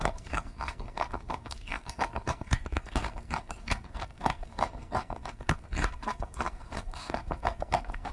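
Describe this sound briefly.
Wet chalk being bitten and chewed.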